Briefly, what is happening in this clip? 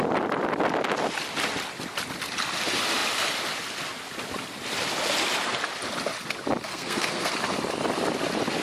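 Wind buffeting the microphone, over small waves washing onto a sandy shore.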